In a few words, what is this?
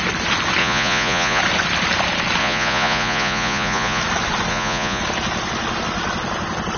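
flowing water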